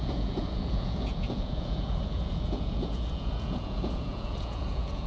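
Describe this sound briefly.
Oslo Metro MX3000 train running past on the rails: a steady rumble of wheels on track.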